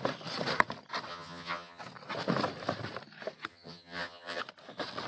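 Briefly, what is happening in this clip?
Cardboard box flaps being pulled open and handled: irregular scraping and rustling with sharp clicks.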